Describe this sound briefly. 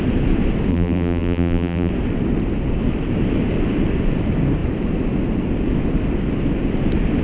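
Airflow of a tandem paraglider in flight buffeting the camera microphone: a loud, steady wind rumble that rises and falls.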